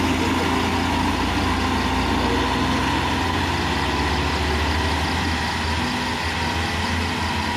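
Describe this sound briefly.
Truck engines running as the vehicles drive off, a steady low hum that slowly fades.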